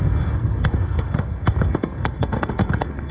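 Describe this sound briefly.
Aerial fireworks shells bursting in quick succession, with dense banging and crackling.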